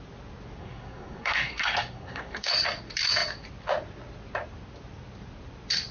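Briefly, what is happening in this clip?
Ratchet and 10 mm socket clicking and clinking on metal while the acorn bolts on a Honda B18C1's plug-wire cover are undone.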